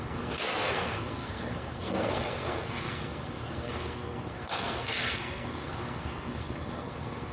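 Four sharp metallic knocks, each ringing briefly, from a threaded camshaft-bearing puller being worked with a wrench in a cast-iron tractor engine block as it drives out the cam bearings. The first comes about half a second in, the last two close together about halfway through.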